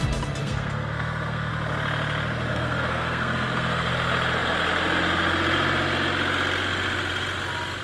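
Wolf WL80 compact wheel loader's engine running steadily as the machine drives and raises its bucket. It gets a little louder past the middle and eases off near the end.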